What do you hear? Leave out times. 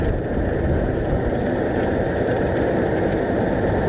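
Claas Lexion 670 Terra Trac combine harvester at work cutting winter barley: a loud, steady engine and threshing-machinery drone as the machine comes up close.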